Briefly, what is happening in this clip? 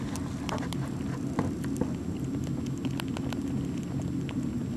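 Pet rats chewing pieces of walnut up close: a dense run of small crunching clicks.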